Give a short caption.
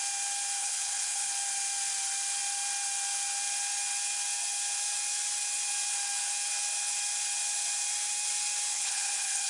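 Pneumatic air motor driving the rotating head of a split-frame pipe cutting and beveling machine while the tool bit feeds in toward the pipe: a steady whine over a strong hiss.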